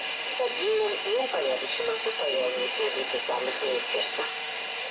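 A shortwave broadcast station speaking in a language that sounds Russian or Eastern European, played through a home-built shortwave receiver's loudspeaker. A sharp IF filter narrows it, so the voice sounds thin, with a steady hiss underneath.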